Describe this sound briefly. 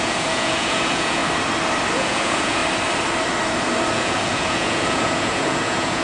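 Steady turbine whine and rush of a Boeing 777 on the apron during pushback.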